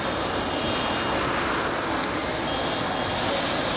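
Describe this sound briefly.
Jet aircraft engine noise, a loud, steady rushing sound with no breaks.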